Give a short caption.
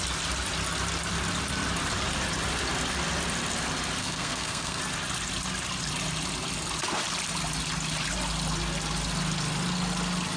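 Water trickling and splashing steadily into a pond.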